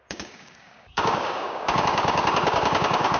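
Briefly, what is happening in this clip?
AKS-74U carbine (5.45×39 mm) shooting.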